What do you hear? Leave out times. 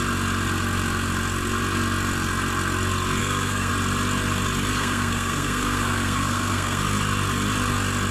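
Small snowmobile's engine running at a steady speed while under way, a constant drone with no change in pitch.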